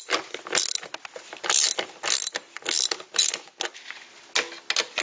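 3/8-inch ratchet with a 10 mm socket on an extension clicking in short, rapid bursts as it loosens the engine cover bolts.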